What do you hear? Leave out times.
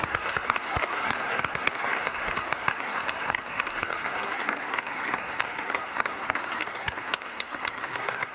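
Audience applause: many hands clapping, breaking out suddenly and keeping up as a steady, dense clatter.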